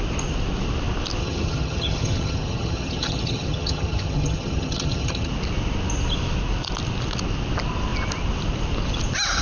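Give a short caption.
Crow foraging on gravel: scattered sharp clicks and taps of its beak pecking at peanuts and stones.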